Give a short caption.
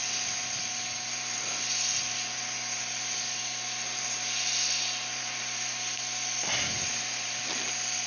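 Hakko FR-801 hot air rework station blowing a steady hiss of hot air onto a circuit board, with a steady hum underneath. This strong airflow noise is what a powerful hot air station should make. Three brief taps.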